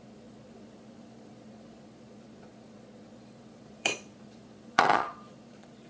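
A metal teaspoon being put down among kitchen dishes: a short ringing clink about three and a half seconds in, then a louder clatter about a second later, over a steady low hum.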